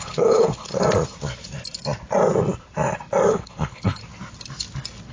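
Lhasa Apso growling in a string of low, rough bursts, a cluster in the first second and another about two seconds in. Warning growls aimed at cattle across the fence, an attempt to intimidate them.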